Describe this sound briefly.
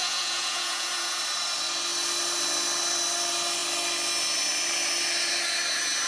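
Large radio-controlled model helicopter flying low: a steady high whine of its motor and spinning rotor, the tone sweeping up and down as it moves about.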